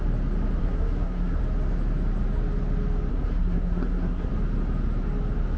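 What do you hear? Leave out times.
Steady low drone of a berthed car ferry's machinery, with a faint steady hum over it.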